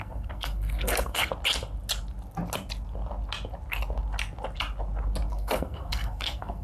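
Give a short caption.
Close-miked mouth sounds of a person eating egusi soup with fufu and meat by hand.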